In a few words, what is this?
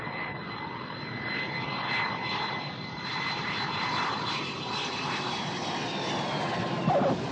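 airplane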